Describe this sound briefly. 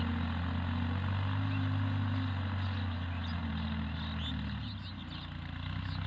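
Farm tractor's diesel engine running steadily under load.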